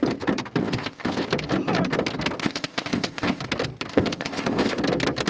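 Golf-ball-sized hail hitting the roof and body of a car, heard from inside the cabin: a dense, unbroken clatter of hard impacts.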